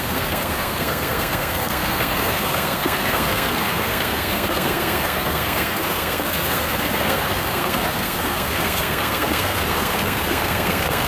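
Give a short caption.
Water gushing from a drain pipe outlet into a ditch, a steady rushing and churning. The drain is flowing freely again after a beaver clog was cleared from it.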